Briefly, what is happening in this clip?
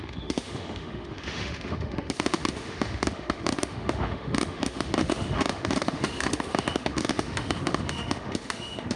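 Fireworks display: a dense, unbroken barrage of aerial shells and rockets bursting, many rapid bangs and crackles piling over one another.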